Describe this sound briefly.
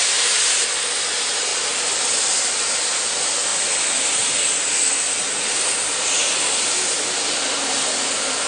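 Loud steady hiss of steam escaping from the LNER A3 Pacific steam locomotive Flying Scotsman and its train as it moves slowly past.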